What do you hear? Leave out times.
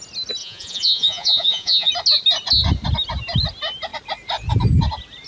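Common pheasant cackling in a fast run of harsh repeated notes.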